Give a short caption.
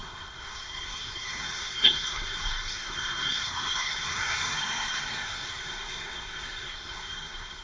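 A motorcycle's engine running steadily under way, while oncoming cars and a motorcycle pass close by, their engine sound falling in pitch as they go past.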